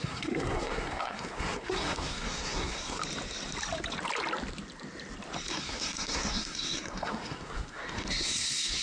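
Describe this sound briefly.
Water sloshing and trickling around a pontoon boat's floats, with a few light knocks and brief hissy splashes.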